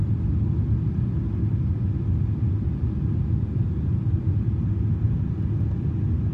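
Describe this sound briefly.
Steady low rumble of a Boeing 777-300ER's engines and airflow, heard inside the rear passenger cabin during the descent.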